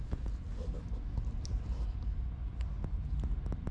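Steady low rumble of handheld-camera handling noise, with a scatter of light irregular clicks and taps from footsteps as the camera is carried along.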